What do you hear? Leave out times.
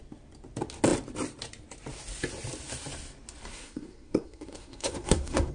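Cardboard box being opened by hand: packing tape and cardboard cut and torn, with rustling of the carton and a few sharp knocks as it is handled.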